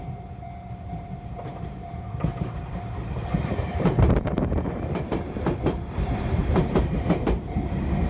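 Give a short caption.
A Japanese level-crossing warning bell rings steadily as a Sotetsu Line electric train runs over the crossing.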